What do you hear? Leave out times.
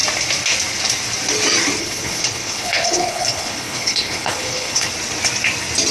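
Hot oil sizzling faintly in a kadai after frying onions, with scattered light clicks as the fried onion pieces are scooped out.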